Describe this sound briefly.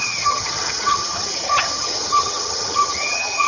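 Northern pygmy-owl calling.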